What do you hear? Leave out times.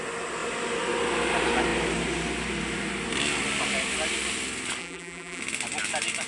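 Scattered light clicks and taps from hands handling the electric fuel pump at its mounting on a removed fuel tank.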